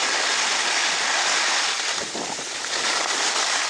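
Skis sliding and scraping over groomed, hard-packed snow during a descent: a steady hiss that eases a little around two and a half seconds in.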